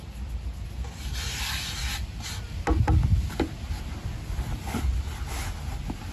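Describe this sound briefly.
Hands kneading and turning bread dough in a plastic bowl: irregular rubbing, squishing and scraping strokes.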